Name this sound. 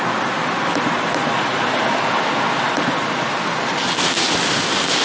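background noise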